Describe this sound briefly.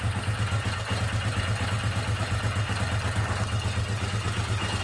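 Yamaha Grizzly ATV's single-cylinder four-stroke engine running steadily on its test run after a cylinder head rebuild.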